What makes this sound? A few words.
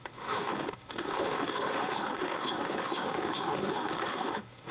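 piston ring filer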